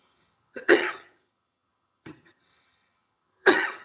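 A woman coughing: one loud, sharp cough about a second in, a small one a little after two seconds, and another loud cough near the end. She is recovering from COVID-19.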